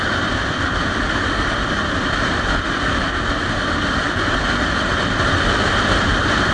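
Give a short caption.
Motorcycle cruising at steady speed: wind rushing over the bike-mounted microphone, with the drone of the 2013 Triumph Rocket 3 Touring's inline-triple engine and the tyre noise underneath.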